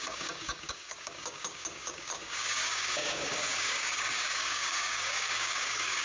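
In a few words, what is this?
frying meat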